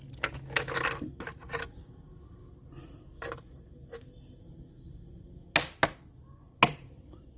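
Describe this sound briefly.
Plastic parts of a toy remote-control excavator being handled and taken apart: scattered clicks, knocks and scrapes.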